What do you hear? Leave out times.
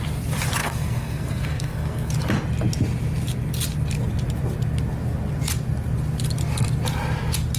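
Scattered small clicks and clinks at a table as a man lights a cigarette.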